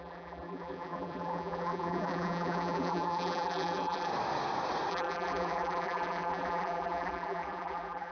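A train passing by, its noise building to a peak about three seconds in and then fading as it goes away.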